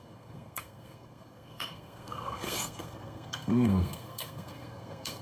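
Close-miked mouth sounds of eating sauced pork: sharp wet smacks and clicks of the lips while chewing, a hissing slurp about two and a half seconds in, and a short falling "mm" hum about four seconds in.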